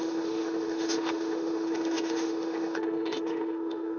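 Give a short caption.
Kitchen tap running into a sink while dishes and cutlery are washed.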